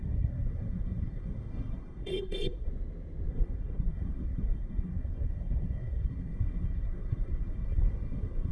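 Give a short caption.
Motorcycle engine running with wind noise as the bike rides along, its pitch slowly rising.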